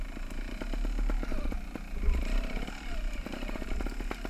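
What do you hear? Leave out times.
Mountain bike descending a forest dirt trail.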